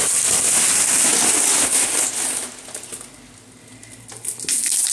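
Packaging rustling and crinkling as a boxed wallet is handled and unwrapped, dying away for about a second and a half in the middle before starting again near the end.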